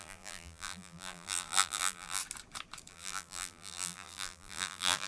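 Foil wrapper of a 2021-22 Panini Donruss Soccer card pack crinkling and being torn open, a run of short crackles with the loudest about two seconds in and again near the end.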